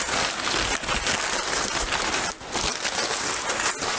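Crumpled brown kraft packing paper rustling and crinkling as a sheathed katana is pulled out of its wrapping.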